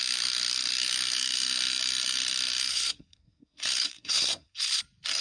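Cordless impact wrench hammering on a lug nut, drawing a new press-in wheel stud into the wheel hub. It runs steadily for about three seconds, stops, then is triggered in four short bursts as the stud seats.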